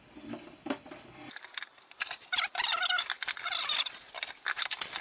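Fast, scratchy rubbing and scraping starts about one and a half seconds in: the ice maker's dirty, possibly rusty surface being scrubbed to see whether the grime comes off.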